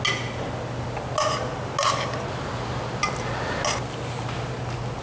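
Five light clinks of cookware on dishware as shrimp are served from a stainless steel sauté pan onto a plate, each ringing briefly, the loudest about two seconds in, over a faint low hum.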